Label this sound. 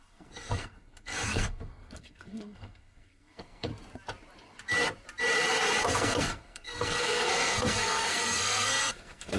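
power tool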